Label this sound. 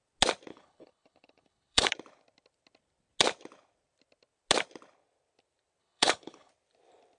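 handgun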